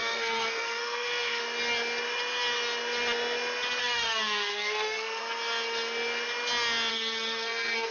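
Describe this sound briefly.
A few light clicks.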